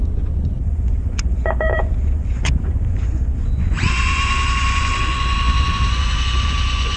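A small electric motor starts whining about halfway through and runs on at a steady pitch, over the low steady rumble of the fishing boat's engine. Before it there is a brief short tone and a single sharp click.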